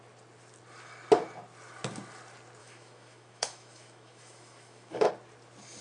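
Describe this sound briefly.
About six separate clicks and knocks of small hobby paint bottles being handled, tapped and set down on a cardboard-covered workbench during paint mixing.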